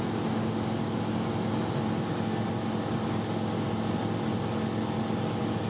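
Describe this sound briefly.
Light single-engine propeller airplane's engine and propeller droning steadily in flight, heard inside the cockpit.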